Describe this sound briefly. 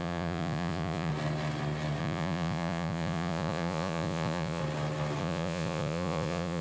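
PowerSmart 80V battery-powered two-stage snowblower running with a steady motor hum as it clears wet, slushy snow, growing louder as it comes closer.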